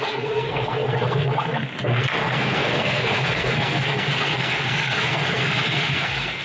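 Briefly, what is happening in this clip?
Sharp ESW500 single-tub washing machine running, its agitator churning the water hard over a steady motor hum.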